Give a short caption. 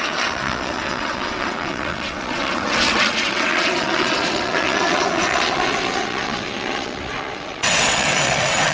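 Turbofan engines of Cessna Citation business jets. First a whine with slowly gliding tones as a jet rolls along the runway.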